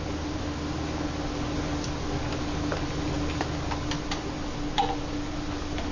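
A steady low mechanical hum and hiss of kitchen machinery at a ramen noodle boiler. About two seconds in, a scatter of light clicks and taps begins, from chopsticks and metal noodle strainer baskets knocking against the stainless-steel boiler.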